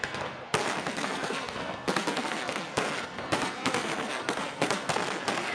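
Aerial fireworks shells bursting in a dense barrage: sharp bangs every second or so over a continuous crackle of burning stars.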